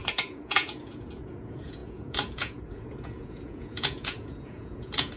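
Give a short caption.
Hampton Bay Genoa ceiling fan running with a steady low sound.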